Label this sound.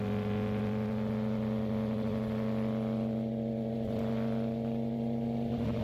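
motorcycle engine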